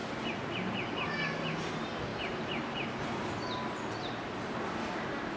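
Birds chirping in runs of short, quick notes over steady background noise.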